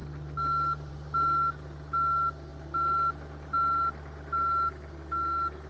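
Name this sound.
excavator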